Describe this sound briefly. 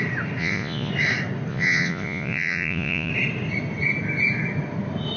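Crows cawing over and over, sometimes in quick runs, with thinner bird chirps among them and a steady low hum beneath.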